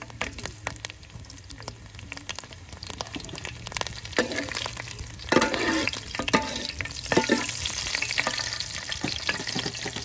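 Green chillies and whole spices sizzling and crackling in hot oil in a metal pot, stirred with a metal ladle. The sizzle grows louder about halfway through.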